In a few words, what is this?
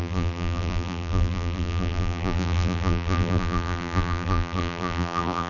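outboard motor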